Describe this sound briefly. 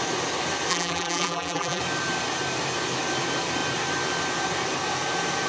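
Hand-held hair dryer running steadily, blow-drying a wet chicken's feathers: an even rush of air with a thin steady whine.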